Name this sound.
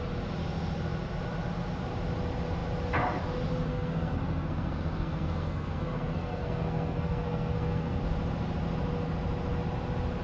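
excavator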